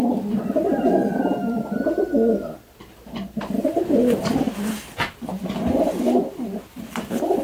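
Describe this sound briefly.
Racing pigeons cooing in a small loft, four bouts of low, rolling coos with short pauses between.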